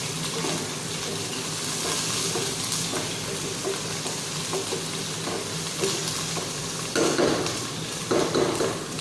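Sliced onions sizzling steadily as they fry in hot oil in a pan, stirred with a spoon, with a few louder stirring noises near the end.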